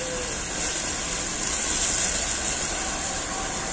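Chicken stew in tomato sauce cooking in a metal pot over a wood fire, giving a steady high hiss.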